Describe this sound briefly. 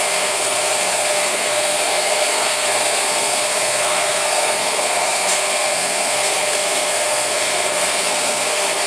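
Electric motor of a friction test stand running and spinning its bearing surface while it is polished by hand, to take off burrs.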